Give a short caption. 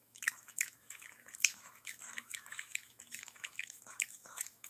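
A Chihuahua gnawing a hard dental chew.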